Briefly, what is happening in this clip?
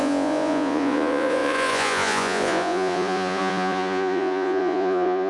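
Racing motorcycle passing at high speed with its engine at high revs.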